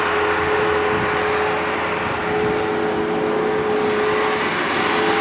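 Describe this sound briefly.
A motor vehicle engine running steadily at a constant pitch, over a steady hiss of outdoor noise.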